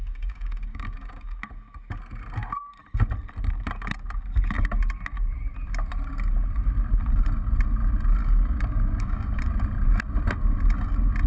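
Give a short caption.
Wind buffeting a bicycle-mounted action camera's microphone while riding, a loud, steady low rumble mixed with road noise.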